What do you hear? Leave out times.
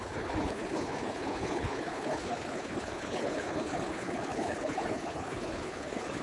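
Steady rush of river water flowing over rocks, an even hiss without breaks.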